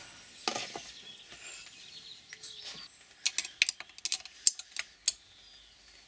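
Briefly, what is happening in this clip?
Light metallic clinks and taps as a carburettor is offered up to a sheet-metal air-filter housing and its nuts are tightened with a spanner.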